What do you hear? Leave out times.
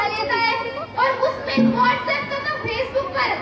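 Speech only: a girl speaking continuously into a microphone, amplified over a public-address system.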